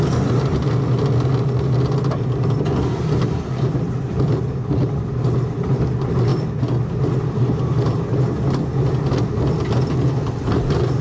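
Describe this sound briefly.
Super Railway travelling steel coaster train running along its track: a steady, loud rumble of the wheels on the steel rails, with light clattering of the cars throughout.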